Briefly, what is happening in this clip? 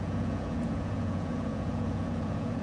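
Standing 24-series sleeper train humming steadily: the low, even drone of the diesel generator sets that power the coaches, running while the train waits at the platform.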